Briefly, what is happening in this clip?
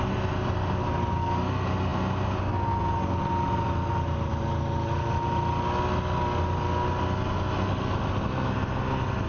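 1989 Ski-Doo Formula Plus snowmobile's two-stroke engine under way.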